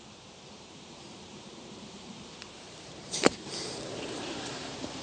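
A bunker shot: a golf club strikes into the sand and splashes the ball out, one sharp short hit about three seconds in, followed by a faint hiss.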